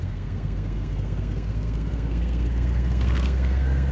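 Low steady rumble of a vehicle engine, slowly growing louder, with a few faint clicks near the end.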